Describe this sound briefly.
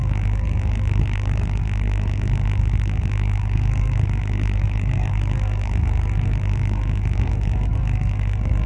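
Steady low rumble and hiss of a TCDD regional passenger train running, heard from aboard, with no clear changes or knocks.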